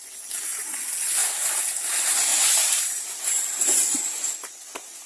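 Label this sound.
rustling leaves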